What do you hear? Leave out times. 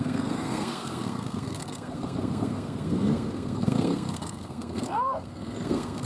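Trials motorcycle engines revving up and dropping back several times as riders work through rocky obstacles, with voices around them.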